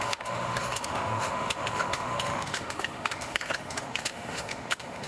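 Garden hoes chopping into dry soil: a dense run of short, sharp strikes and scrapes. Under the first half a steady motor hum runs, then cuts off about two and a half seconds in.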